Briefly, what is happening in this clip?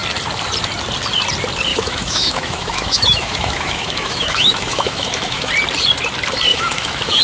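Birds calling outdoors: many short, scattered chirps and calls over a steady background hiss.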